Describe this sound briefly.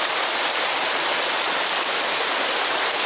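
Steady rushing of a waterfall and the white-water river below it, an even hiss-like noise with little bass.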